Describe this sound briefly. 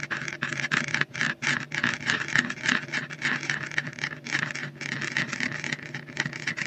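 Thick paint being stirred and smeared with a thin stirring tool on a textured mat: a fast, continuous patter of small wet clicks and scrapes.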